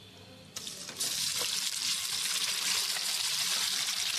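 Raw beef chunks going into hot oil with whole spices and frying: a hiss starts about half a second in and half a second later becomes a loud, steady sizzle.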